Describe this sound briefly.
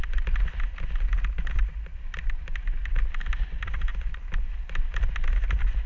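Mountain bike riding fast down rough singletrack: tyres on dirt and stones, with a steady stream of small knocks and rattles from the bike, under a heavy rumble of wind buffeting the camera's microphone.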